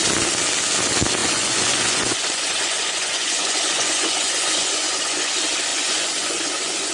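Onions, green peas and chopped green chillies sizzling in hot oil in a wok: a loud, steady hiss that starts suddenly and cuts off suddenly near the end.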